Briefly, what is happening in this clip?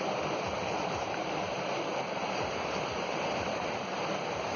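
Torrential monsoon rain and muddy runoff pouring across a hill highway: a steady, loud rush of falling and flowing water, dipping briefly a few times.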